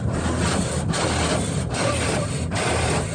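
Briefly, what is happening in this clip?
High-pressure water jets of a touch-free automatic car wash (Autec Evolution) blasting the car, heard from inside the cabin as a loud, steady hiss of spray on the body and glass.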